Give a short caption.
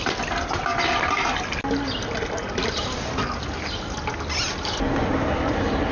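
Water pouring into a metal samovar as it is filled, with scattered knocks and clinks.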